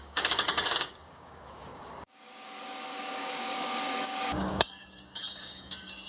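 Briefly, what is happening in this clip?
A Bosch cordless driver running in several short bursts, tightening a bolt at the bike's rear dropout.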